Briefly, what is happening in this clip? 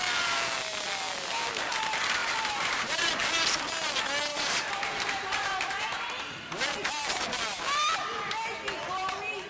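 A basketball bouncing on a hardwood gym floor during play, with players and spectators calling out in the echoing hall.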